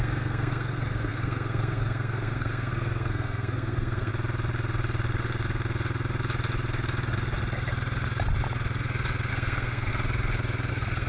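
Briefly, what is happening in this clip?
ATV engine running steadily at cruising speed.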